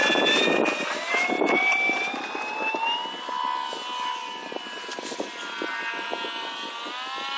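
Electric motor and propeller of a 1600 mm radio-controlled P-51 Mustang model taking off: loud at first, then a whine rising in pitch over about three seconds as it climbs away, holding steady and shifting in pitch again near the end as it flies past.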